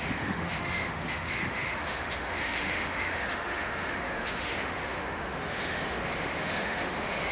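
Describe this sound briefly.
Crows cawing again and again over a steady low rumble.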